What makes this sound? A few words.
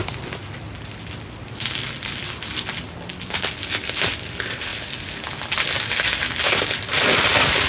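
plastic wrapping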